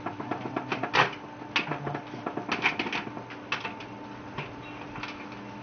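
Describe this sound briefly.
Husky drumming on a plastic bucket lid: irregular clusters of quick taps and clicks, some in fast runs, over a faint steady hum.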